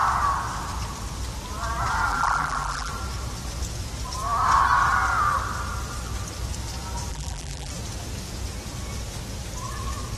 Soundscapes > Nature
scary fox at night
britany, countryside, field-recording, fieldrecording, forest, fox, frightening, horror, nature, night, rain, scaring, scary, screaming, soundscape